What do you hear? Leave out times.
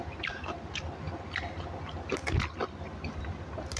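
Close-up eating sounds: many crisp clicks and crunches of chewing raw leafy greens and rice, irregular throughout, with a few louder snaps.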